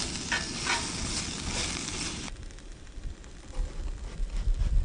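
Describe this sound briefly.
Food sizzling in a pan as it is stirred, with sharp clicks and scrapes of a utensil against the pan.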